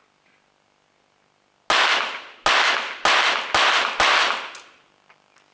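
Five rapid shots from a .22 Short rapid-fire target pistol, fired in a series lasting about two and a half seconds, each ringing briefly in the range hall. The first gap is a little longer than the rest, and the shots come quicker toward the end.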